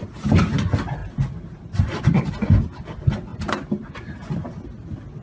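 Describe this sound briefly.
A cat's paws batting and scratching at cardboard, giving irregular taps, thuds and scraping.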